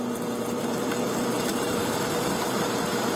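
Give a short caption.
Drill press running steadily, its countersink bit cutting a bevel into a stud hole in a steel concave horseshoe.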